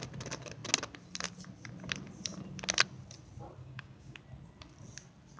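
Cornstarch being shaken and squeezed out of a plastic bag into a plastic lid: irregular crunching and crackling of the powder with crinkling of the bag.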